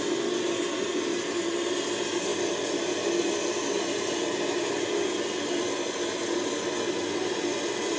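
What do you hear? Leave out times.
A steady hum runs throughout.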